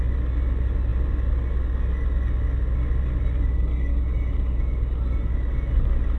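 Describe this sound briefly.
Steady low rumble of a car driving, as picked up by a dashcam, with no impact or crash heard.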